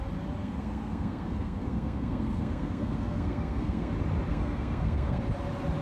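An Amsterdam tram passing along the track below: a steady low rumble that swells a little past the middle, with a faint steady tone above it.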